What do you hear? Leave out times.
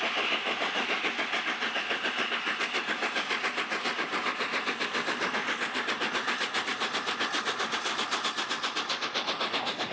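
Steam locomotive working a passenger train past at close range.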